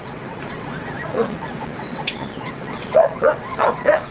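20-day-old Kerry Blue Terrier puppies yipping. There are only faint calls at first, then a quick run of short yips, two or three a second, from a little over two and a half seconds in.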